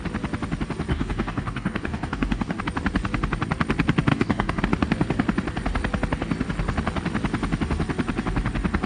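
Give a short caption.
Helicopter rotor blades chopping, a rapid steady beat that swells louder a few times.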